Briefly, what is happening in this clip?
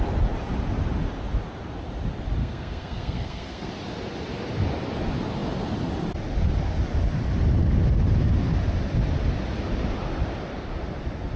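Sea surf washing onto the beach, with wind gusting across the microphone.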